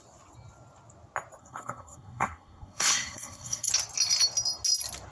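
Flintknapping by hard-hammer percussion: a few light taps of a hammerstone on a stone core, then one sharp strike about three seconds in that knocks off a large flake, followed by about two seconds of stone flakes clinking and clattering. It is an early reduction strike, taking off a lot of mass quickly to set up the bifacial plane.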